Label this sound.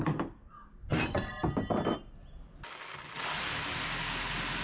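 circular saw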